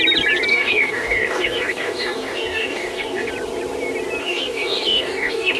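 Greater prairie chickens on a lek: a steady low booming chorus, with one nearer boom ending just after the start, and a dense scatter of short, high cackling and whooping calls over it.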